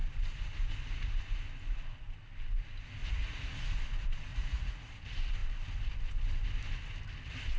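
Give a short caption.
Wind buffeting a helmet-mounted camera's microphone as a mountain bike descends a rough dirt trail, with a heavy low rumble from the bike over bumps.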